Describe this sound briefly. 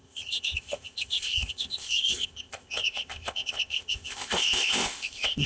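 Young Índio Combatente game chicks peeping continuously in rapid, high cheeps.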